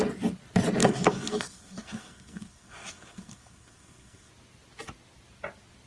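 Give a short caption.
Handling noise from a Blu-ray steelbook's card insert being held, turned over and set down: two short bouts of rustling and sliding with light taps, and scattered small clicks between and after them.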